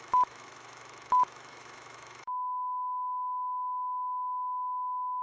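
Film-leader countdown beeps, two short beeps a second apart over a steady hiss, then the colour-bars test tone: one steady high tone starting about two seconds in, held for about three seconds and cut off sharply.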